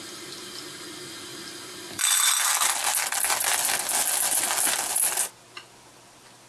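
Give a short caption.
Chocolate chips poured into a stainless steel bowl.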